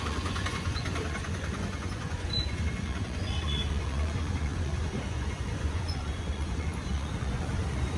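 Riding a motorcycle through busy city street traffic: the bike's engine running under a steady low rumble of road and wind noise, with other two-wheelers' engines close by.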